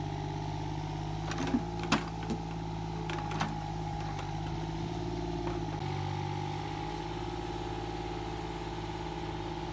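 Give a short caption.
An engine running steadily.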